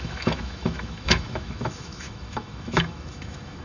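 Plastic upper intake plenum knocking and clicking against the engine as it is shifted and worked down into place by hand: a dozen or so irregular sharp taps and knocks.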